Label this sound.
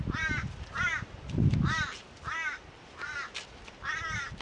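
crow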